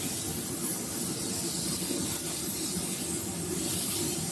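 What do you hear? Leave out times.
Gravity-feed air spray gun hissing as it sprays paint, the hiss surging and easing with each pass, over a steady low hum.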